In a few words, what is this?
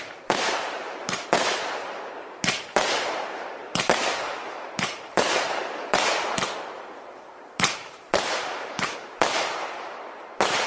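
firework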